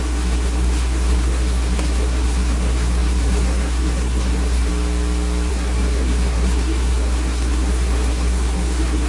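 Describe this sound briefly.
Steady low electrical mains hum with evenly spaced overtones, unbroken throughout.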